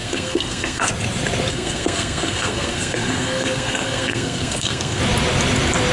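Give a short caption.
A person chewing spicy boneless chicken feet in a saucy dish.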